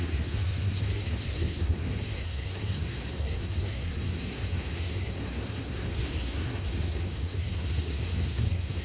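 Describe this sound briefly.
Double-stack intermodal freight train's container well cars rolling past: a steady low rumble with a hiss from the wheels on the rails, unbroken throughout.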